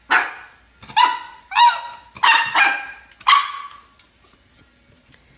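Miniature schnauzer puppy barking at its own reflection in a mirror: about seven short, high-pitched yaps in quick succession over four seconds, then only faint small sounds near the end.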